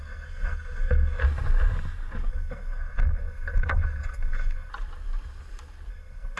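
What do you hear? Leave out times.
Low, uneven rumbling and buffeting on a helmet-mounted camera's microphone as a firefighter moves, over a steady hiss, with scattered knocks and clicks.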